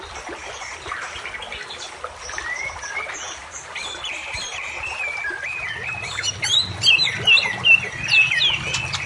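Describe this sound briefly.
Songbirds chirping and twittering in quick high notes, in three bouts with short pauses between, over the steady rush of a shallow stream running over rocks.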